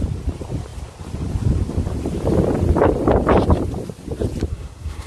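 Wind buffeting the microphone with a steady low rumble. Through the middle, short scratchy strokes of a pen drawing lines on a notepad.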